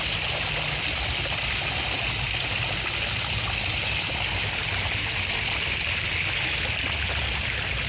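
Small garden fountain jets splashing, a steady hiss of falling water with no pauses.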